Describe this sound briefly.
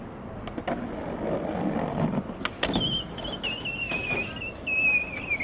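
Skateboard wheels rolling on pavement, a few sharp clacks of the board.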